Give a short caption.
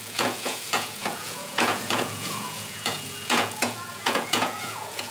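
A plastic spatula stirs and breaks up scrambled eggs with diced bell peppers and onion in a frying pan.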